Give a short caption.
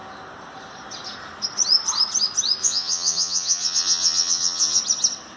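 Purple sunbird singing: three runs of high, rapid trilling notes.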